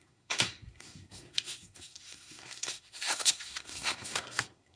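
Trading cards and clear plastic card holders being handled: soft rustling and scraping of card against plastic, with a sharper tick about half a second in and a busier stretch of rustling near the end.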